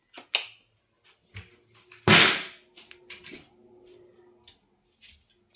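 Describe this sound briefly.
Scattered light clicks and knocks.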